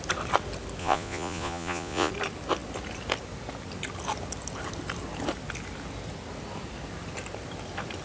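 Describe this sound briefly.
A person eating close to the microphone: chewing and biting, with short sharp crunches and mouth clicks scattered throughout. Several clusters of louder crunches stand out.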